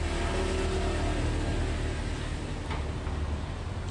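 A motor vehicle's engine passing, swelling over the first second or two above a steady low hum, with a single sharp click about three seconds in.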